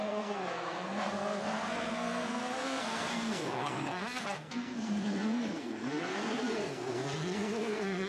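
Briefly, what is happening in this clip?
World Rally Cars, turbocharged 1.6-litre four-cylinders, racing past one after another on a gravel stage. The engines rev hard, their pitch climbing and dropping repeatedly through gear changes, over tyres scrabbling on loose gravel. The sound changes abruptly several times as one car's pass gives way to the next.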